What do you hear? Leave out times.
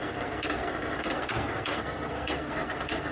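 Level-crossing barrier drive lifting the booms.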